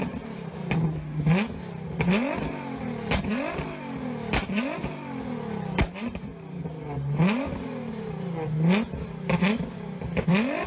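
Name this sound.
car exhaust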